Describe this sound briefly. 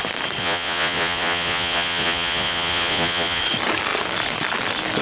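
Continuous crackling hiss full of small ticks.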